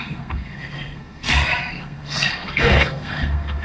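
Heavy breathing of men working through a long burpee set: a series of hard gasping exhales, roughly one a second, some with a low thump under them, the loudest near the end.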